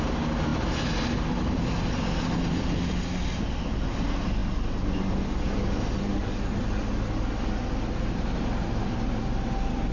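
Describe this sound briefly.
ChME3 diesel shunting locomotive, with its six-cylinder diesel engine, working hard as it pulls a commuter train away from the platform, together with the rolling clatter of the coaches' wheels on the rails.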